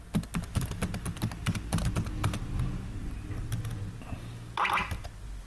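Computer keyboard typing: irregular key clicks over a low steady hum, with one louder burst about four and a half seconds in.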